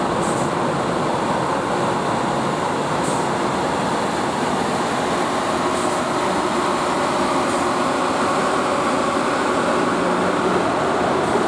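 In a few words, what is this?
passenger train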